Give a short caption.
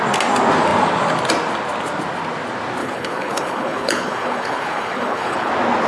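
A quarter-inch ratchet and socket tightening screws into the plastic blower-motor housing, making scattered sharp clicks and ticks.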